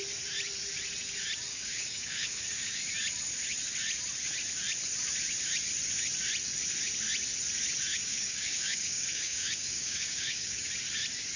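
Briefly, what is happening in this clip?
Summer chorus of cicadas.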